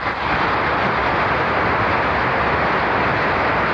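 Studio audience applauding, rising sharply at the start and holding steady.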